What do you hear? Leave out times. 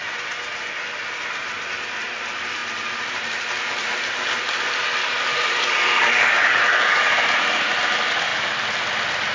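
Lionel O-gauge model freight train, hauled by an EMD SD9, running on its track: wheels clicking and rolling over the rails with the locomotive's gears whirring.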